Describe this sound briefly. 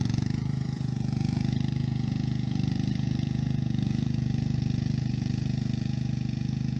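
Single-cylinder engine of a homemade mini tractor built from an MTZ-05 walk-behind tractor, running steadily while pulling a plough.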